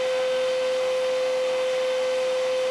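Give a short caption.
Bissell CleanView upright vacuum cleaner running steadily with an even, high whine, left switched on without vacuuming.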